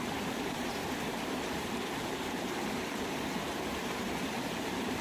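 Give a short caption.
Steady, unbroken sound of water flowing in a small stream.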